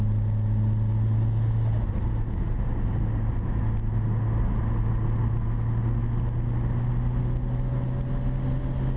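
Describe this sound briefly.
Ford Sierra Sapphire RS Cosworth's turbocharged four-cylinder engine heard from inside the cabin, running loud and steady under load at track speed.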